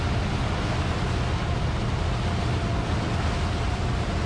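A motorboat under way: steady wind buffeting the microphone and the rush of the churning wake, with the boat's engine running underneath.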